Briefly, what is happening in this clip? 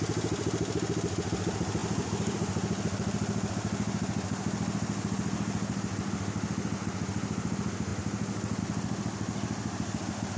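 A motorcycle engine running at a steady pitch, over a steady rushing noise.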